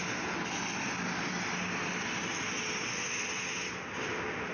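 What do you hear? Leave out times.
Rajdhani Express passenger train running through a station without stopping.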